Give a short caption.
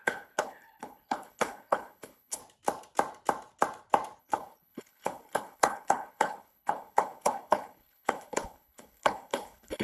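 A knife chopping through the loose bamboo strip ends around the rim of a woven bamboo basket, striking down onto a wooden block.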